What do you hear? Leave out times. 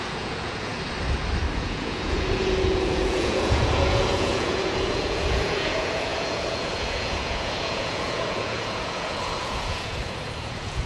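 Boeing 767-300F freighter's General Electric CF6 turbofans running as the jet rolls out and slows along a wet runway after landing: a steady jet rumble.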